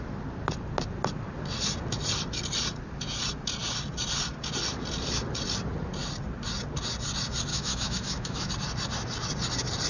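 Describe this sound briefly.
A flat hand tool scraping a wall of packed, damp sand, shaving it flat and smooth.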